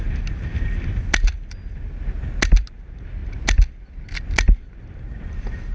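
Shotguns firing at geese overhead: about five sharp shots, roughly a second apart, from two guns, between one and five seconds in.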